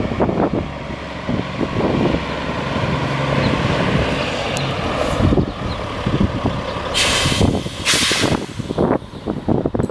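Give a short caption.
Peterbilt 378 dump truck's diesel engine running as the truck drives across gravel, with tyre and gravel crunching.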